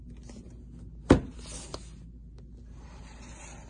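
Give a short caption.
Cardboard Apple Watch box being handled and opened by hand with scissors: sharp knocks and taps of the box against the table.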